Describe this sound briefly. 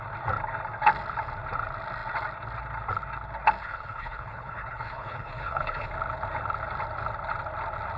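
Side-by-side off-road vehicle's engine running steadily as it drives over a rough dirt trail, with three sharp knocks along the way.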